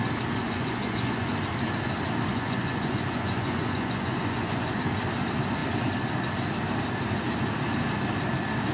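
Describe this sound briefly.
Tractor engine running steadily under load, driving a Hesston 745 round baler as it picks up a windrow of hay, the baler's pickup and belts adding a continuous mechanical rattle. A faint steady high whine runs through it.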